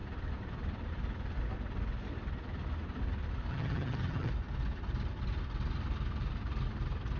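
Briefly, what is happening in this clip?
Heavy diesel engine running steadily with a low, even drone.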